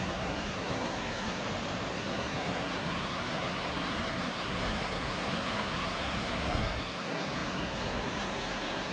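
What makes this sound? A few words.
water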